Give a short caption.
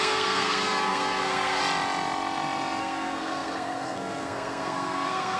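Multi-cylinder model aircraft engine of a large radio-controlled biplane, running steadily in flight overhead on its approach to land.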